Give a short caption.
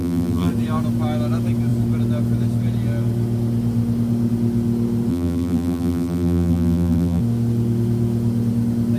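Cabin drone of a Cessna 340's twin piston engines and propellers in steady flight, a constant low hum with evenly spaced tones and no change in pitch.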